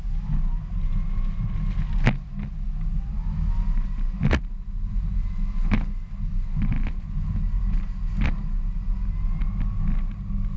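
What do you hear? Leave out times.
Parker 800 Baltic RIB running at speed: a deep rumble of engine and wind buffeting the microphone.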